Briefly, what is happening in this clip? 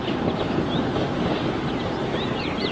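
Low, steady rumble of a small steam train on the narrow-gauge line, slowly fading as it goes away.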